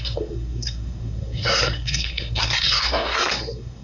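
Paper pages of a CD booklet being turned by hand: a run of short, soft rustles and crinkles about two to three and a half seconds in.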